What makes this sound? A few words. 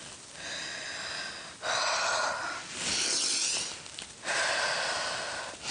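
breathing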